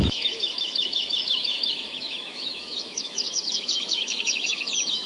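Recorded birdsong dubbed in to censor the conversation, cutting in abruptly over the speech just after the start. A bird sings a rapid, even series of short, high, falling whistled notes, several a second.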